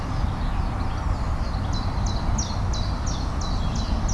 07:00 Berlin Buch, Lietzengraben - wetland ambience